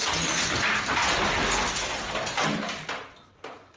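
A wooden stepladder toppling over with a man on it and crashing onto a tiled floor, followed by a long clatter of knocks as objects fall and scatter. The clatter dies away about three seconds in.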